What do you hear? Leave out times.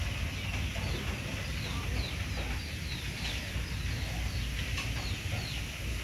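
A bird chirping in the background.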